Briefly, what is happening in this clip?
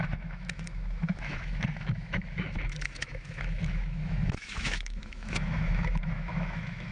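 Surf water rushing and splashing over a surfboard, picked up close by a board-mounted camera.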